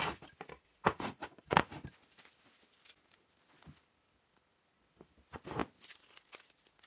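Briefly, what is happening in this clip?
Light pine parts of a wooden plant stand knocking and clicking against each other and the tabletop as they are handled, in scattered, irregular taps.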